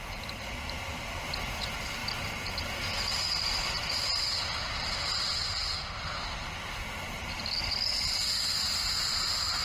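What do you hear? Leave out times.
Airflow rushing over the camera microphone as a Nervures Rafale 13 paraglider flies at full speed with its trimmers fully released.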